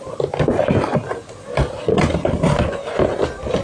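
Cardboard toy box being handled and folded by hand: irregular taps, scrapes and rustles of the card.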